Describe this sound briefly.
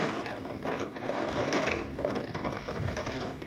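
Storm wind driving rain against a window pane.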